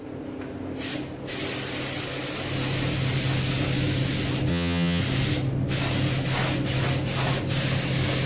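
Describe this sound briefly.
Gravity-feed compressed-air paint spray gun hissing as it sprays.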